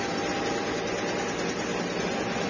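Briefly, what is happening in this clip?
Bus engine running and road noise inside the cab while driving, a steady din with faint whining tones that drift slowly in pitch.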